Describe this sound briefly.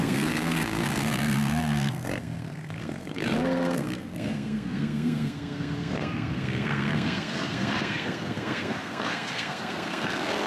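Several racing quad bikes revving hard as they race past, their engine notes rising and falling with the throttle.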